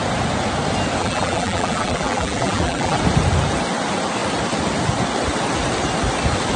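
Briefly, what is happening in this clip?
A river in flood rushing steadily, a continuous roar of fast water.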